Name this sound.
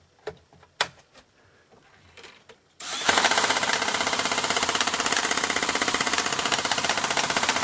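airsoft minigun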